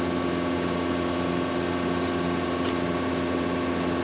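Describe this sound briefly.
Vacuum pump of a DAF combination jetting and vacuum tanker lorry running steadily, with several sharp metal clanks as suction hose sections are coupled together.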